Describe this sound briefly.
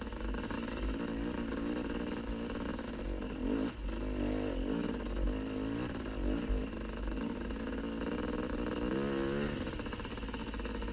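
Dirt bike engine running under way on a trail, its pitch rising and falling as the throttle is opened and eased off.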